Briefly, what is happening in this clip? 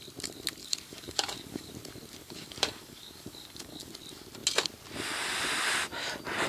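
Wood fire crackling in a brick fire pit, with scattered sharp pops and snaps over a low steady rumble.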